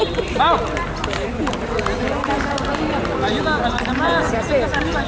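Voices calling and chattering at a distance, with a few short sharp clicks.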